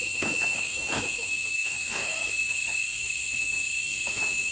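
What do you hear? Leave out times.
A steady, high-pitched insect chorus: a constant shrill hiss with a thin ringing tone under it. Scattered light clicks and knocks come through it at irregular times.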